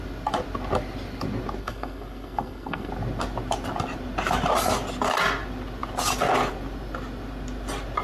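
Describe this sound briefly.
Cardboard packaging being handled: irregular bursts of rustling and scraping with light clicks and knocks as a boxed fly reel is picked up and turned in the hands.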